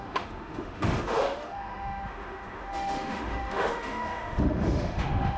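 Reverse vending machine running with a steady whine, one tone of which rises in pitch about a second in as a motor spins up. Several loud clunks and rattles come as the machine's metal service door is opened, the biggest about a second in and again about four seconds in.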